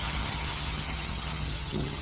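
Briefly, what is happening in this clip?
Crushed stone pouring down into the water-filled deep end of a pool, a steady rushing and splashing hiss, with the engine of the tracked machine dumping it running underneath.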